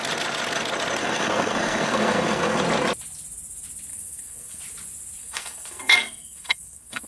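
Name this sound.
milling machine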